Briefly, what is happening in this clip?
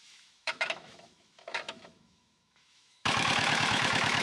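Uneven hammer blows in short clusters, each ringing briefly.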